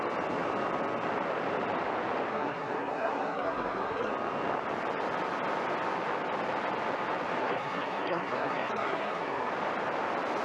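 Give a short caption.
Rushing wind and the whine of an FPV Raptor RC plane's electric pusher motor and propeller in flight, heard through the plane's own onboard camera. The steady rush carries a faint motor tone that shifts in pitch now and then as the throttle changes.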